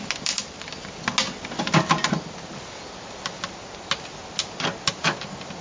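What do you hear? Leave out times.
Irregular sharp clicks and ticks, some in quick clusters, over a quiet background.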